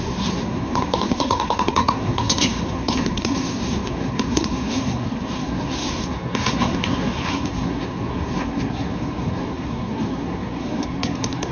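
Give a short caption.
Hands handling hollow plastic toy fruits and their cellophane wrapping.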